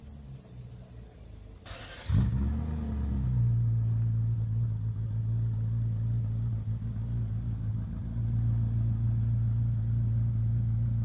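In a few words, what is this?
car engine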